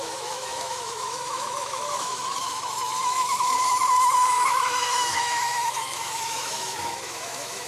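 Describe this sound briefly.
Several radio-controlled Mini Mono racing model boats running flat out, their motors whining steadily at a high pitch over the hiss of their hulls skimming the water.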